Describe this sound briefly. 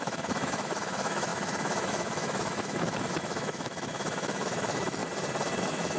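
UH-60 Black Hawk helicopter in flight, heard from inside the cabin: the twin turboshaft engines and rotors make a loud, steady din with several steady high whining tones through it.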